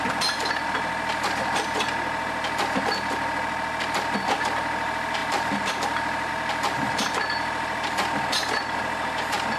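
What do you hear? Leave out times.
Nordmeyer Geotool GTB-2000 cable percussive drilling rig running, a steady whine from its power unit and hydraulics.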